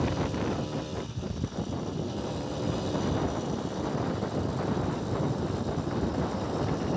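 Motorized bicycle's small engine running steadily under way, mixed with wind noise on the microphone.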